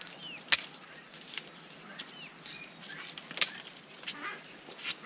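Scissors snipping through dragon fruit stems on the cactus: two sharp snips, about half a second in and just past the middle, with lighter clicks between. Short high calls sound now and then in the background.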